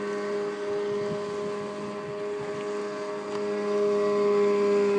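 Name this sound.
motorboat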